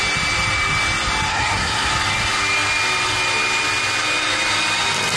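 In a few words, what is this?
electric mixer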